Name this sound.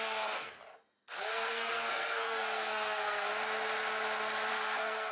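immersion blender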